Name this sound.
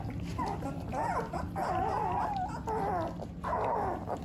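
puppy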